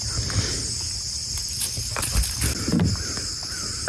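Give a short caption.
Goat hooves knocking on a plastic playground slide as a goat steps up it.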